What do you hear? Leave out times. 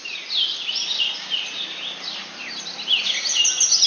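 Jungle babblers chattering.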